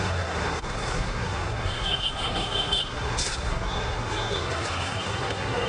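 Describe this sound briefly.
Street traffic noise: a steady low rumble of engines, with thin high-pitched tones sounding briefly several times and two short sharp noises.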